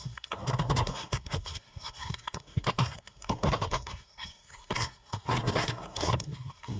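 Roosevelt elk rubbing its head and neck against a Meidase trail camera: fur scraping and brushing over the housing right at the microphone, with irregular knocks and bumps.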